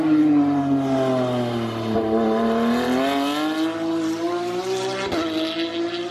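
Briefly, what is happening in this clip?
Race car engine running hard.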